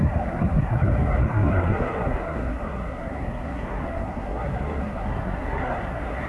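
Airliner engines at an airport runway: a loud, uneven rumble that drops off about one and a half seconds in, leaving a steady engine noise with a thin high tone.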